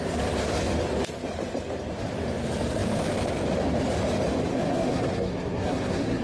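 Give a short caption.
Loaded coal hopper cars rolling past, their steel wheels clattering over the rail joints in a steady rhythm.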